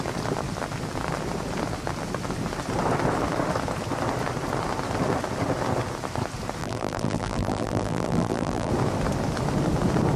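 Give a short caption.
Thunderstorm: steady rain falling, with thunder rumbling.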